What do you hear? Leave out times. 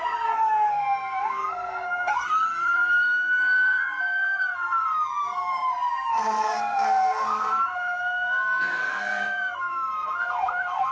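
Several emergency-vehicle sirens from police cars and fire engines sounding at once.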